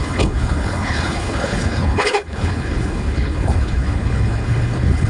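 A single short car-horn toot about two seconds in, over a steady low rumble.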